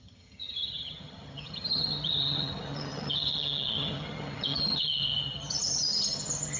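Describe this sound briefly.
Outdoor ambience with small birds chirping.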